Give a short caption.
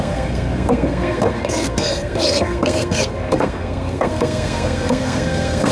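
A curved steel knife chopping through a large cobia's body onto a wooden cutting board.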